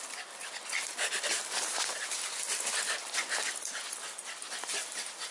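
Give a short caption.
A Jack Russell terrier puppy making small vocal sounds as it dashes about, among many irregular scuffs and clicks.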